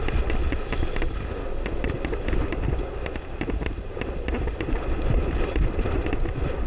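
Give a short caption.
Dirt bike ridden over a rough, sandy road, heard from the rider's camera: wind buffeting the microphone over the running engine, with a constant rapid rattle of clicks and knocks.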